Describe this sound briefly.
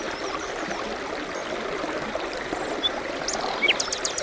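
Running water babbling steadily, with small songbirds chirping and trilling over it.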